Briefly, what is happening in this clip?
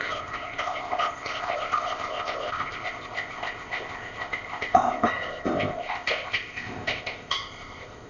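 Metal spoon beating an egg mixture in a glass bowl.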